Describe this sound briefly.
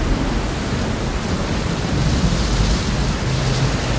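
Thunderstorm soundtrack of the AtmosFx Dripping Blood lightning effect.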